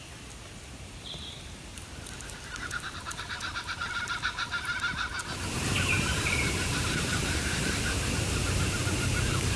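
Bird calls in the bush: a few short high chirps, then a fast, rhythmic chattering call that starts about two and a half seconds in and grows louder. About halfway through, a low steady rumble rises in the background.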